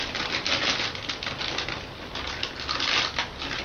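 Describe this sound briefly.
Plastic snack wrappers crinkling and rustling as they are handled and opened, in quick, irregular crackles.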